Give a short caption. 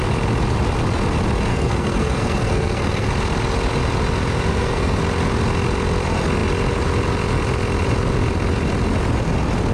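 Racing go-kart's small engine running hard at speed, heard onboard, its pitch wavering a little up and down through the lap, over a steady rumble of wind and track noise.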